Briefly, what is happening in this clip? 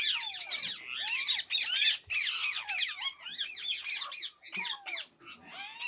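A flock of Indian ringneck parakeets squawking and chattering, shrill calls coming in long runs broken by a few short pauses.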